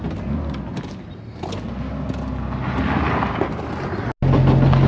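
Four-wheel-drive truck's engine running with a low, steady rumble as it tows a boat trailer over gravel, with scattered knocks and rattles. Near the end the sound cuts out for an instant and returns as a louder, steady low engine drone.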